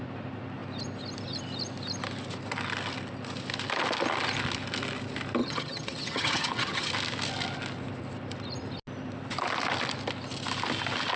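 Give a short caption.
Dry, dusty charcoal balls crunching and crumbling as they are squeezed apart by hand.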